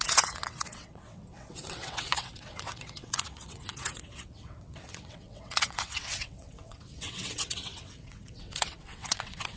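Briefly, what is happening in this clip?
Irregular short bursts of crunching and crackling, about eight of them.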